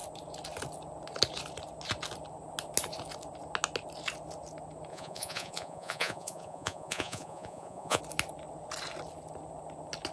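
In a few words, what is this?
slime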